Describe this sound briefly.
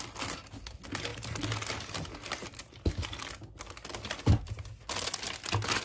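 Clear plastic bags of toy track parts crinkling and rustling as they are handled and pulled from a cardboard box, with many small clicks and knocks.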